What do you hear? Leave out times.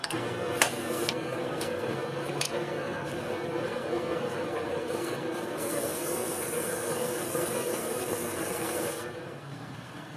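A few light metal clinks of hand tools on metal over a low steady background.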